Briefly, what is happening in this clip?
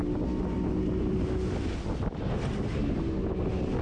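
Outboard motor of a small fiberglass boat running under way.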